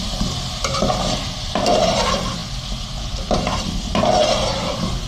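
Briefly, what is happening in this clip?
Chicken pieces sizzling as they fry in oil with nihari spice mix in a metal pot, while a spatula stirs and scrapes them round the pot with irregular knocks against its side.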